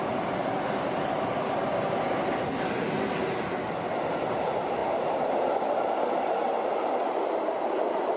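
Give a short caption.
A train running past on the rails, a loud, steady noise of wheels on track.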